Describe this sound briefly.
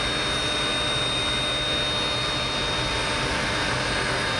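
Thermwood M-90 five-axis CNC router spindle running and cutting MDF: a steady rush of machining noise with a constant high whine.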